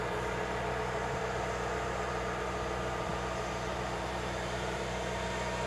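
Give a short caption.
Armored bridge-launcher vehicle's engine running steadily at idle, a constant hum with a steady whine above it, while its launch arm folds back after laying the scissor bridge.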